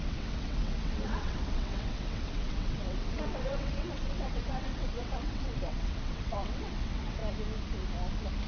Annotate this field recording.
dry leaves flying and slowly descending on soft autumn carpet, wind, passers-by walking above